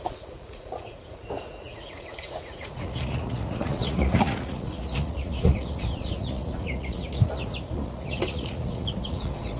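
Chickens clucking faintly, with many short, high chirps from about one and a half seconds in to the end.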